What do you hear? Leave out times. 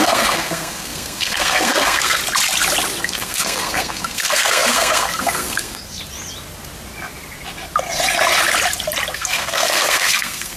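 Stream water splashing and sloshing in several loud bursts as a person wades and moves about in it, with quieter stretches between.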